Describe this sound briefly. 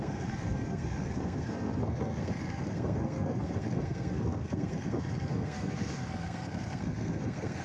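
Engine of the vehicle carrying the phone, running steadily while it travels, with a low rumble of road and wind noise on the microphone and a faint steady whine.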